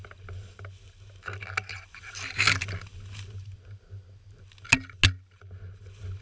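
Dry grass and brush swishing and rustling against a hunter walking through tall cover, loudest about two and a half seconds in. About four and a half seconds in there are two sharp knocks, half a second apart.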